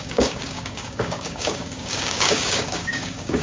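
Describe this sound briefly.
Packaging rustling and crinkling as a faux-leather envelope portfolio is pulled from its wrapping and handled.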